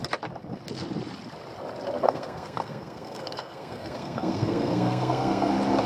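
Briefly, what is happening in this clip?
Wind and sea on the microphone with scattered knocks and clatter as a lobster pot and its rope are handled on a small open boat.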